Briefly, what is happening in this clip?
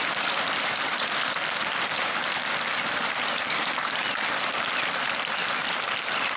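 Bacon frying in grease in a cast iron skillet over a campfire.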